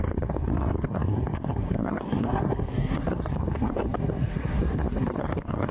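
Wind buffeting the microphone of a camera mounted outside a moving Jeep Wrangler JK, over a low rumble of the vehicle on a stony track, with frequent short knocks and rattles.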